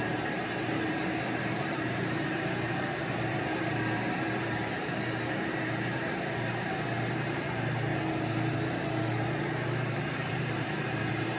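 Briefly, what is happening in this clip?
Rotary carpet extraction tool running steadily as it is pushed over carpet.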